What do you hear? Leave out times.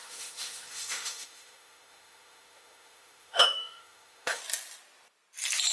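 Dishes and kitchen utensils being handled.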